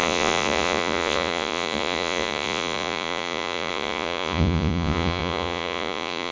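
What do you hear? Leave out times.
Kinki Sharyo low-floor light rail train running along street track, a steady rolling rumble of wheels and motors with thin high wheel squeals now and then as it takes the curve.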